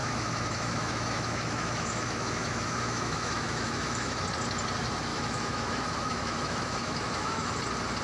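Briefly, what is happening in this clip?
Tractor diesel engine running at a steady speed and driving a belt-and-pulley farm machine through its PTO shaft, giving one loud, unchanging drone with a steady high tone above it.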